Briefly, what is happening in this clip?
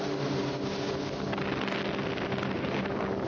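Motorboat running at speed, with heavy wind noise buffeting the microphone.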